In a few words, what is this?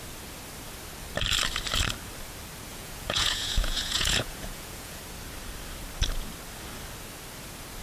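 underwater camera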